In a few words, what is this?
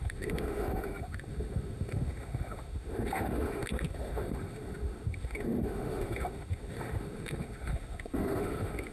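underwater water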